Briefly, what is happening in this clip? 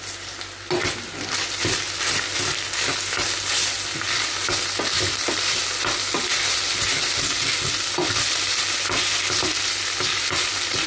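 Ground beef and onion frying in a stainless-steel pot, sizzling steadily, with a wooden spoon scraping and knocking against the pot as it is stirred.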